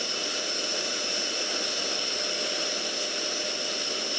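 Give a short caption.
Tornado GR4 twin RB199 jet engines running on the ground, a loud steady turbine whine with high tones over a rushing noise.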